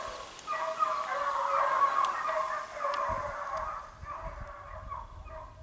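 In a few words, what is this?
hounds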